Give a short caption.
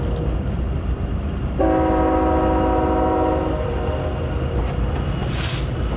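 Diesel freight locomotive horn: a short blast.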